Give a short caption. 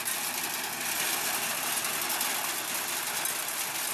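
Small self-propelled crop reaper running steadily as it cuts through standing crop, its engine and cutting mechanism making one continuous mechanical sound.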